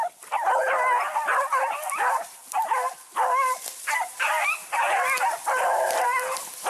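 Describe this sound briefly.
Pack of rabbit beagles baying together on a scent trail, several hound voices overlapping.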